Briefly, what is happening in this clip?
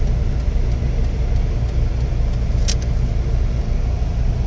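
Steady low rumble of a car's engine and road noise, heard from inside the cabin, with a couple of short sharp ticks.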